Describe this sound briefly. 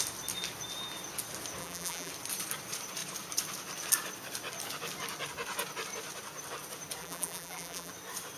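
Dalmatians and a boxer panting hard as they play.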